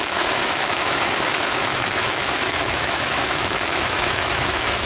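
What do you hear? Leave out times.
Steady rain falling, an even hiss that never pauses.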